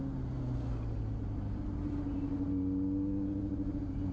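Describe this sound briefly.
Kawasaki Z900's inline-four engine running under way in traffic, revs climbing and falling as the bike accelerates and eases off.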